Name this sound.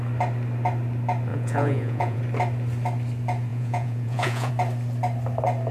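electrical hum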